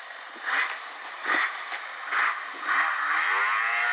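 Snowmobile engine surging in short bursts, then rising steadily in pitch as it accelerates near the end.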